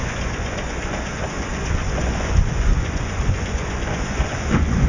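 Steady rush of water and spray as an 18 m proa's hull drives through the sea at speed, the spray hissing and spattering like rain, with wind buffeting the microphone.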